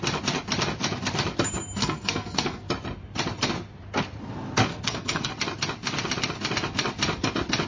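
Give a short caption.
Manual typewriter being typed on at a fast, steady pace.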